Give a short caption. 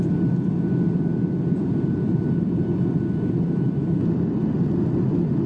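Cabin noise of a Boeing 737-800 in flight, heard over the wing: the steady rumble of its CFM56-7B jet engines and the airflow, with a faint steady whine.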